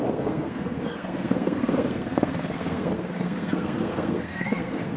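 Coastguard search-and-rescue helicopter in flight, its rotor and turbines giving a steady, rapid beating rush.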